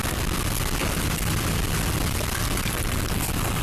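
Loud, steady low rumble from a faulty microphone, with a few faint clicks.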